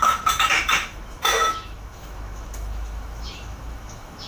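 Kitchenware clinking and knocking at a stove: a quick run of sharp metallic clinks with a short ring in the first second, and one more knock about one and a half seconds in. After that only a faint low hum.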